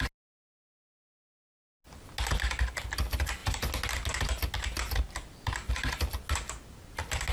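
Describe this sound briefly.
Rapid computer keyboard typing, a dense run of key clicks.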